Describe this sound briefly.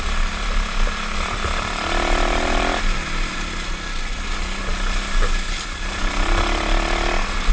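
125cc pit bike engine running under way on a dirt trail ride, revving up and easing off a few times, with low rumbling wind on the microphone.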